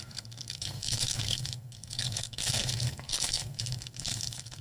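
Foil wrapper of a Topps Chrome Black trading card pack being torn open and crinkled by hand, in several short bursts.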